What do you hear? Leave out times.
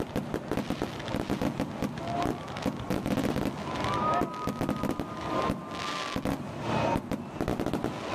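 A rapid barrage of fireworks going off.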